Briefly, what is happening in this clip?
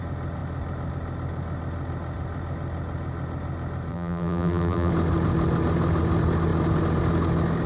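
New Holland T7.170 tractor's six-cylinder diesel engine idling steadily.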